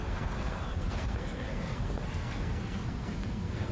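Footsteps and handheld camera handling noise: an uneven low rumble with a few faint clicks.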